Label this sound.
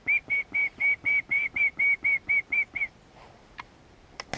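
whistling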